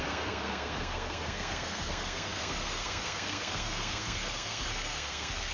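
Mountain waterfall, water falling steadily with an even, unbroken rush.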